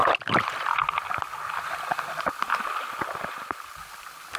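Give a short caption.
Sea kayak rolling over and back up.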